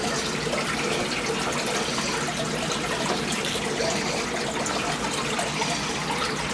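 Aquarium aeration running: a steady bubbling and trickling of water from streams of air bubbles rising through the tank.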